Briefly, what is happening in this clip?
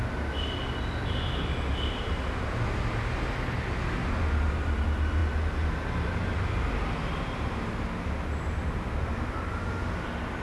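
Residential room tone: a steady low rumble with a hiss, slowly swelling and easing.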